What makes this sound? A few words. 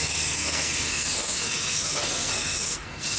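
spray gun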